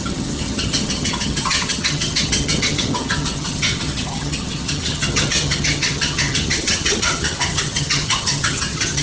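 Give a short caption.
Raw eggs being beaten with wooden chopsticks in a bowl.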